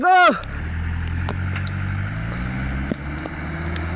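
A vehicle engine running steadily at low revs with a level hum, with a few faint clicks over it.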